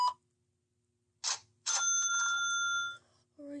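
Cash-register sound at the till: a short beep, then a ka-ching whose bell rings on for about a second before stopping.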